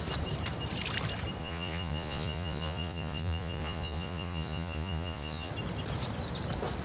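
Riverside bush ambience: a steady low rumble, a high call repeated about five times a second that stops about six seconds in, a few brief bird chirps, and scattered clicks of footsteps on loose shale stones.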